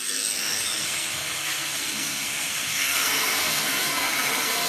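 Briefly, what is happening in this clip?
Angle grinder cutting off a worn magnesium anode where it is welded to a steel narrowboat hull.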